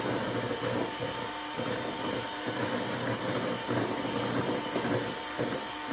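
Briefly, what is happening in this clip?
Electric hand mixer creaming butter in a stainless steel bowl, its motor whining steadily with the beaters knocking against the bowl.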